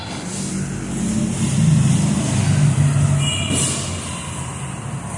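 A low, steady, engine-like hum that swells through the middle, with a brief high squeak about three and a half seconds in.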